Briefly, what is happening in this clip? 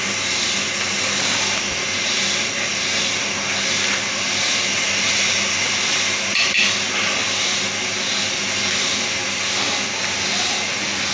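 Knife blade knocking on a plastic cutting board while slicing soft idlis.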